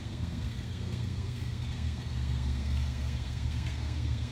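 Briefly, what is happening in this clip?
A steady low hum with a deep rumble under it and no clear changes.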